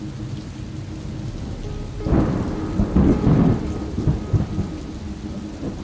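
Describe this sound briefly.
Thunder rumbling over steady rain.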